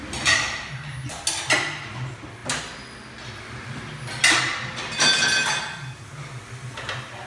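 Tire-changing work: metal clanks of wheels and tools and several short hissing bursts, over a steady low hum.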